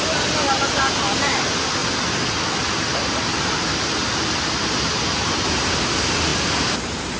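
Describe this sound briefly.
A waterfall cascading over rocks and a swollen, fast river below it, running in high rainy-season flow: a loud, steady rush of water.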